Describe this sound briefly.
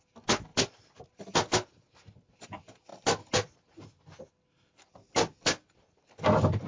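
Pneumatic framing nailer firing nails into 2x4 lumber.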